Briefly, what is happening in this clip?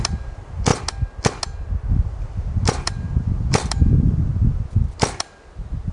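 RAP4 T68 magazine-fed paintball rifle, running on compressed air through a remote line, firing single shots: about ten sharp pops at an uneven pace.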